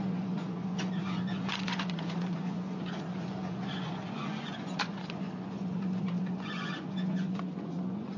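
Steady low hum of an open refrigerated supermarket display case. Two sharp clicks and some rustling come from handling a carton and a plastic shopping basket.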